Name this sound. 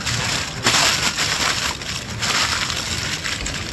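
aluminium foil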